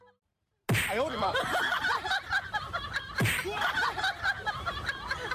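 After about a second of silence, a basketball game plays on a television: arena crowd noise and voices. Sharp smacks come about half a second in, about three seconds in, and at the end.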